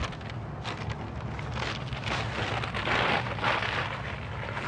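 Crackling rustle and wind buffeting on the microphone, loudest a little past the middle, over a steady low rumble.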